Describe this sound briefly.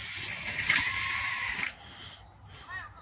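Brushed electric drive motors and spur-gear drive of a hobbyweight combat robot, run from the radio in a string of about fifteen short bursts.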